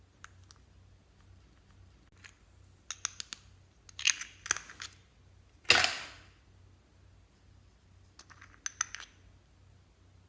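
Small plastic glitter jars being handled: scattered light clicks and taps of the lid and jar, a cluster of quick taps as glitter is shaken out, and one louder sharp knock about five and a half seconds in.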